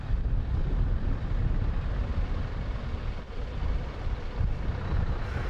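Diesel engines of articulated lorries running as they pull slowly past, a steady deep rumble with tyre noise on wet tarmac and wind on the microphone.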